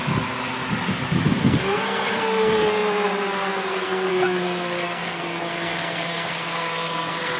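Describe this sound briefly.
The twin 380 brushed electric motors of a small RC speedboat whine at full speed.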